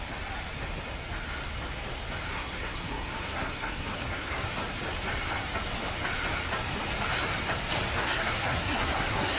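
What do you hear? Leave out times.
Steam locomotive hauling a train of wagons, growing steadily louder as it approaches.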